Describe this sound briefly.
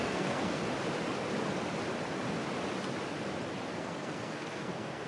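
A brook in flood, after a thaw and a downpour, rushing through rapids: a loud, steady rush of churning white water.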